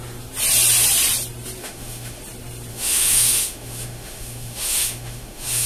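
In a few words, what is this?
sponge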